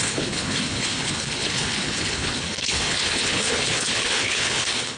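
Bachmann N-scale Empire Builder model train running on its track: a light, rattling hiss with many small clicks, louder in the second half and dropping away shortly before the end.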